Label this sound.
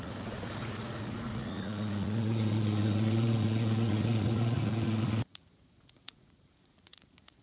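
frying fish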